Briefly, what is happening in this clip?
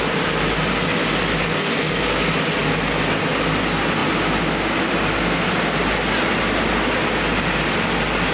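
Mobile flood-control pump's engine running steadily, a loud, even din with no breaks.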